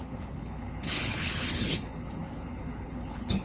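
Aerosol can of Pam cooking spray hissing as oil is sprayed into a cake pan to grease it: a short burst right at the start, then a longer spray of about a second starting about half a second in.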